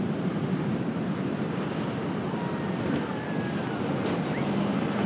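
Surf breaking and wind buffeting the microphone, with a small boat's outboard motor running underneath. Its steady hum comes through more clearly near the end.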